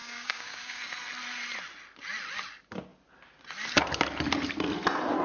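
Hand-twisted seasoning grinder mill grinding over a bowl: a grainy, scraping grind for about two seconds, a brief burst, then a louder spell of grinding with rapid clicks from about four seconds in.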